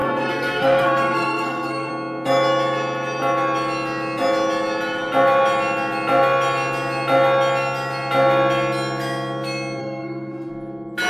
Nivelles, Belgique - Nivelles carillon
Recording of a carillon concert in the Nivelles collegiale church. Performer is Toru Takao, a japanese master of carillon living in Germany. He's playing Danse Macabre from Saint-Saëns.
Nivelles, Belgium, 8 October 2010, 15:05